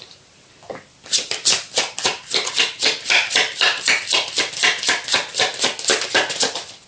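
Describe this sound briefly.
A deck of tarot cards being shuffled by hand.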